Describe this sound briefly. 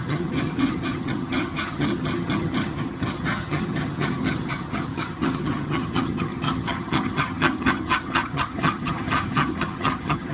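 Screw pellet press running under load, pushing 8 mm pellets out through a multi-hole die.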